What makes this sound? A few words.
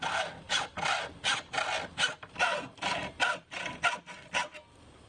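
hacksaw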